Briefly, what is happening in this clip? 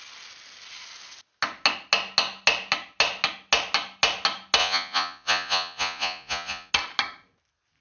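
Metal taps and clicks on a DOKU AA-1.3B air hammer's cast housing held in a vise.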